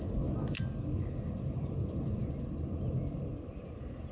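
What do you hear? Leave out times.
Wind rumbling on the microphone outdoors.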